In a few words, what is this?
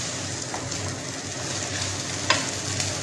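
frying food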